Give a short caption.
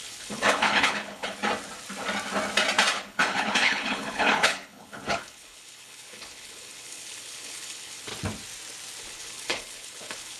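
Pancakes frying in hot oil in a nonstick skillet, with a steady sizzle.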